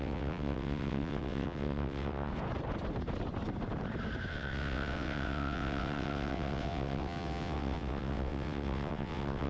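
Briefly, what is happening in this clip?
390 cc kart engine running hard at speed over a steady rushing noise, heard from onboard the kart.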